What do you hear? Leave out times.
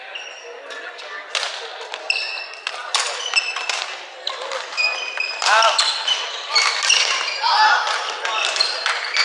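Badminton rally: sharp racket hits on a shuttlecock, irregular and scattered through, with short squeaks of shoes on a wooden court floor, echoing in a large sports hall. Voices and calls from players and spectators come in at times.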